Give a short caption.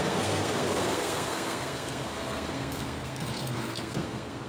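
Holden Statesman's 3.8-litre V6 engine idling steadily.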